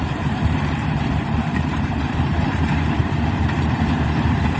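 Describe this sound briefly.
Rice combine harvester running steadily as it cuts standing rice close by: an even, loud engine drone with a low hum that holds throughout.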